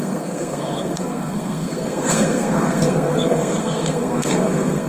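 Steady outdoor background noise with a few faint, short bird chirps over it and two sharp clicks, one about a second in and one near the end.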